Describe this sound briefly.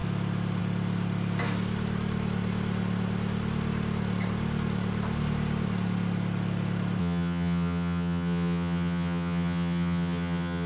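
Satoh S-550G tractor's four-cylinder gasoline engine running steadily just after being started again, its speed wavering slightly. The engine has been brought back to life after sitting forgotten.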